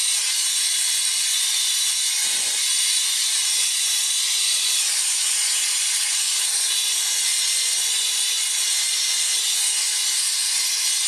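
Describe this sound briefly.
Handheld hair dryer blowing steadily: an even hiss of rushing air that holds at one level throughout.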